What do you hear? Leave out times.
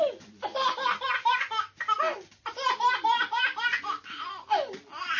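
A baby laughing briefly.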